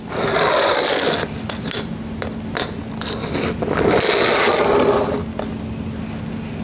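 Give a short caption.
Small plastic toys being handled on a countertop: scattered clicks and taps.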